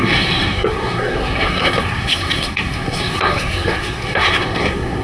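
Short sharp wooden clicks and knocks, roughly one a second, as Spanish cedar dividers and a slotted tray are set by hand into a humidor's interior; the loudest knock comes a little past halfway.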